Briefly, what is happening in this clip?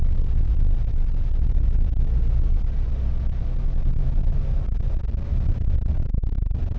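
Steady, loud low rumble of a bus under way, heard from inside the cabin: engine and road noise with no distinct events.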